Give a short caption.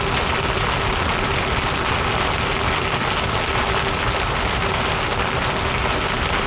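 Heavy rain falling steadily on a tent, an even hiss with a faint steady hum underneath.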